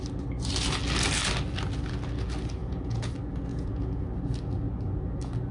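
Paper Bible pages rustling as they are turned to a passage, loudest about a second in, followed by a few faint ticks.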